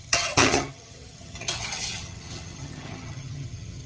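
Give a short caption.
Perforated metal skimmer clinking against a metal kadai and a metal colander as fried gulab jamun are scooped out of the oil. There are a few sharp clinks.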